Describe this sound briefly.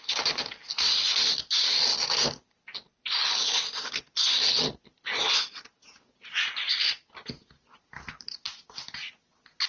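A paper strip being folded, creased and pressed flat by hand: crinkling, crackling paper in several long bursts.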